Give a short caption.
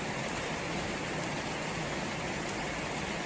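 Steady rain falling on leaves and wet, puddled ground: an even, unbroken hiss.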